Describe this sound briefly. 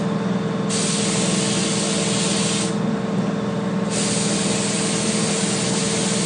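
Gravity-feed paint spray gun hissing as it sprays paint.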